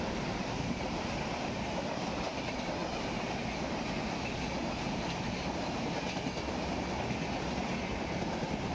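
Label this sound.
train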